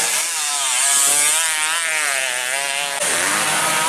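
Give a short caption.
Dirt bike engines revving hard, their pitch rising and falling quickly as the throttle is worked.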